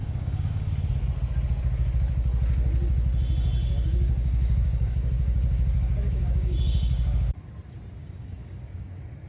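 A motor vehicle engine running close by: a steady low rumble with a fast even pulse, and two short high tones about three and six and a half seconds in. The sound cuts off abruptly about seven seconds in, leaving quieter outdoor ambience.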